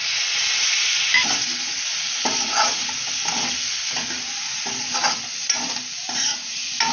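Vegetables frying and sizzling in hot mustard oil in a kadhai, with freshly added chopped tomatoes. A steel spoon stirs them, scraping and clinking against the pan in irregular strokes.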